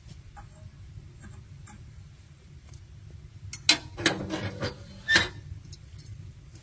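Scattered light clicks and knocks, with a few louder sharp knocks between about three and a half and five seconds in, over a low steady rumble.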